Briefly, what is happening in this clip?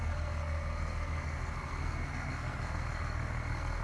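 Fishing boat's engine running steadily under way, a constant low hum heard from inside the cabin.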